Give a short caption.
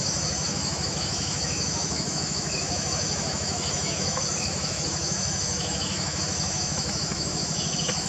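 Steady high-pitched buzzing of a forest insect chorus, continuous with a regular pulse in it.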